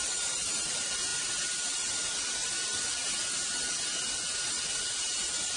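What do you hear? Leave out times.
Rotary tool on a flexible shaft running at high speed, a steady high whine that wavers slightly in pitch, as its small bit cleans up the edges of router-cut lettering in a wooden board.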